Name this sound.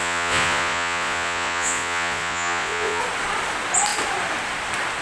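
bird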